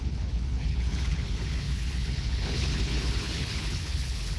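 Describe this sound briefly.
A vehicle driving along a street: a steady low engine and road rumble with street traffic around it.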